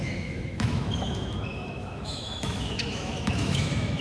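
A volleyball smacking against hands and the hardwood gym floor, about three sharp hits, with short high squeaks of sneakers on the court, echoing in a large sports hall.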